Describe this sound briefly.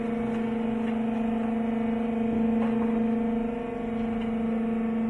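Electric gear motor of a bitumen drum melting machine's drum lifter humming steadily as it raises a steel drum.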